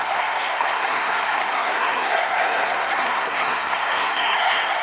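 Steady applause from a group clapping by hand, with a few voices calling out over it.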